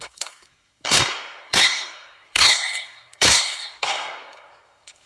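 Five shots from a JP GMR-13 9mm carbine, each under a second apart, several followed by the ringing clang of hit steel targets. A few light clicks come just before the first shot.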